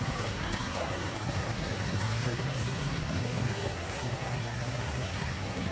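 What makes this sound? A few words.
engine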